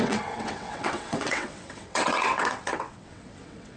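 Small hard makeup items clicking and clattering together as they are rummaged through by hand. There is a sharp click at the start and a busier burst of clatter about two seconds in, then it goes quiet.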